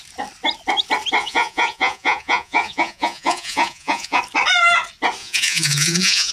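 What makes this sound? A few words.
chicken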